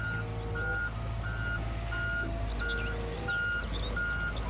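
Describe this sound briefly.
Volvo wheeled excavator driving.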